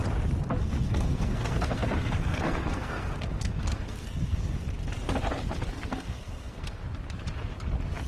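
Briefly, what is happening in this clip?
A Canyon Torque mountain bike at speed down a dusty dirt-and-gravel trail: tyres rolling over loose ground, with frequent short knocks and rattles from the bike over bumps and roots. Heavy wind rumble on the microphone throughout, rising and falling with speed.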